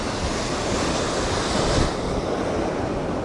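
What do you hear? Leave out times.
Sea surf washing against a rocky shore in slow swells, with wind buffeting the microphone.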